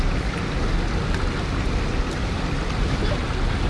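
Steady rush of fast, high water flowing below a spillway, with wind buffeting the microphone as a low rumble.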